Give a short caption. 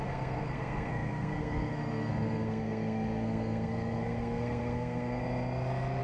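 Motorcycle engine running hard at a steady pitch while riding, with wind rushing over the microphone.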